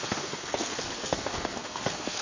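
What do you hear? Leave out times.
Fireworks and firecrackers going off all around in a dense, continuous crackle of many overlapping small bangs.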